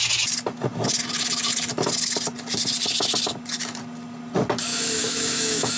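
Sandpaper rubbed by hand over a rusty steel hitch ball mount in quick, repeated strokes. About four seconds in, a cordless drill with a wire wheel starts and runs steadily against the rusty metal.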